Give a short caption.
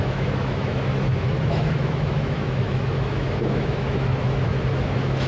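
A steady low hum under even background noise.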